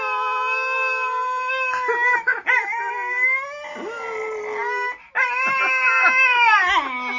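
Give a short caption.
Small dog howling in several long, wavering calls with brief breaks between them: a drawn-out 'talking' howl.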